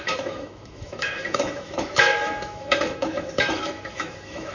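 Popcorn kernels popping inside a covered stainless-steel kadhai: irregular sharp pops, about two a second, with metallic clinks and ringing off the steel plate lid as the pan is stirred. The loudest ringing clang comes about two seconds in.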